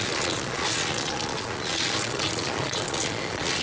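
Hand kneading wet kimchi paste of chili flakes, shredded vegetables and sticky rice-flour water in a plastic bowl: soft, irregular wet squelches and squishes.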